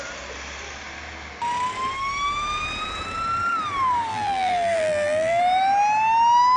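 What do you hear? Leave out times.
Ambulance siren in a wail.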